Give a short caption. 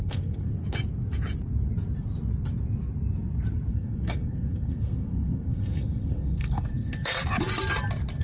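Camp cookware and utensils clinking and knocking as tea is prepared: scattered single clinks.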